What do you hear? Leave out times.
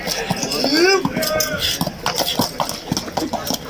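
A horse's hooves striking packed earth in an irregular clatter as it prances and rears under its rider.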